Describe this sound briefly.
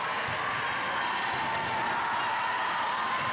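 Busy din of a large volleyball gym hall: many voices and crowd noise mixed with the thuds of volleyballs bouncing on the court floor.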